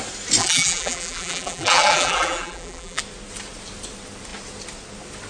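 Carving knife and fork clattering and scraping on a roast joint and its serving platter: a sharp clink just under a second in, a longer scrape that fades out about two seconds in, then a single faint click.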